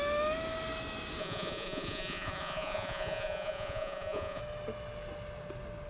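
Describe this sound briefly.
Electric ducted-fan whine of an FMS 80 mm BAE Hawk RC jet.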